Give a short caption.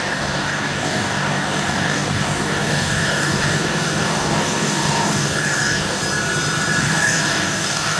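Turbofan engines of a U.S. Air Force C-17 Globemaster III taxiing close by: a loud, steady jet roar with a whine that slowly rises and falls in pitch.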